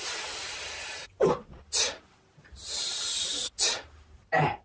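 A person's voice making two long hissing breaths and four short, sharp vocal bursts between them.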